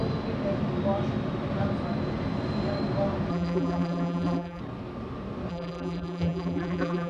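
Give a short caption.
Kawasaki R110A subway train running on its rails with a dense, steady rumble.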